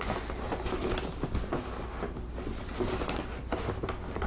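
A bag rustling and crinkling as it is handled, with many small irregular clicks and crackles.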